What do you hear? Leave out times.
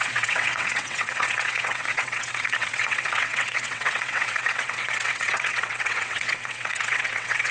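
Batter-coated shrimp deep-frying in a pan of hot oil: a steady, dense crackling sizzle.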